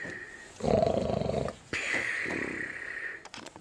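Imitated snoring: a rough, rasping snore on the in-breath, then a long hissing, whistling out-breath, repeated twice before it fades out.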